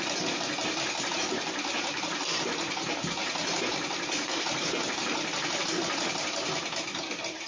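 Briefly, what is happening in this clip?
Black domestic straight-stitch sewing machine running steadily, stitching the neckline of a kurta through layered cotton fabric.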